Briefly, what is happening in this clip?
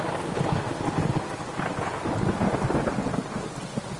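Thunderstorm.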